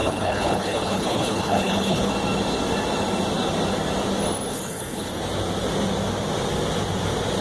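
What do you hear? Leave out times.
CTA Red Line subway train pulling into an underground station: loud steady rolling and brake noise.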